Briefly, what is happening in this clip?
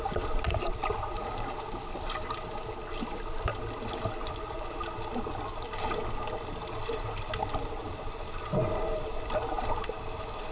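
Muffled underwater sound from a camera held beneath the sea surface: a continuous watery wash with scattered clicks and knocks, and a faint steady hum underneath.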